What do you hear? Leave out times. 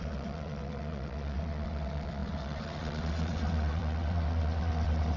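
Two Union Pacific diesel locomotives and a short string of tank cars passing by.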